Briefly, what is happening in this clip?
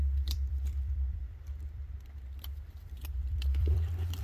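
Clothing and twigs rustling and crinkling close to the microphone, with scattered small clicks over a steady low rumble.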